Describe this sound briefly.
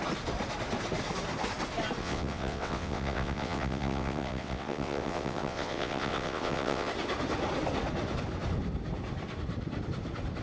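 Narrow-gauge passenger train running along the track, heard from an open coach window: steady running noise of the wheels and cars on the rails.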